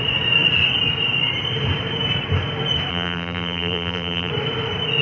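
Passenger train rolling slowly through a station, its wheels squealing with a steady, slightly wavering high-pitched screech over the low rumble of the coaches.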